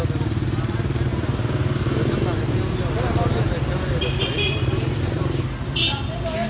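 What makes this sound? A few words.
motorcycle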